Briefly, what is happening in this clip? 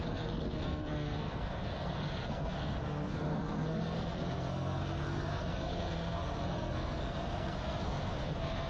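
Archive Motor AM60's buzzy 125cc single-cylinder engine running while riding, its pitch rising and falling with speed and gear changes.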